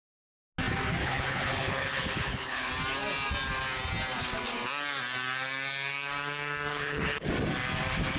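Race-tuned Yamaha F1ZR two-stroke engine revving hard, held at high revs with its pitch wavering, dropping and climbing again about halfway through. It starts abruptly after about a second of silence.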